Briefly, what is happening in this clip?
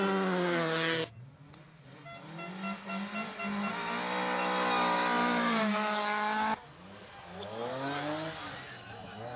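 Rally car engines at high revs passing at speed, one of them a classic Lada saloon, in three short cuts.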